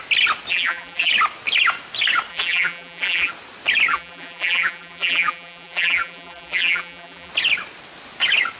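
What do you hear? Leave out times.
Pet budgerigars chirping.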